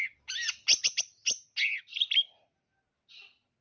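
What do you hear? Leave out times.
Long-tailed shrike (cendet) singing: a run of sharp, high chirps.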